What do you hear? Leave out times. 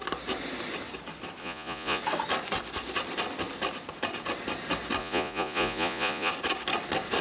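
A double-edged razor blade scraping flakes of old white coating off the bare wood of a tray's rounded rim, in short rasping strokes.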